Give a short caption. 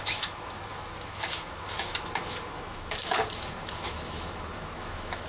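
Kitchen knife dicing scallions on a plastic cutting board.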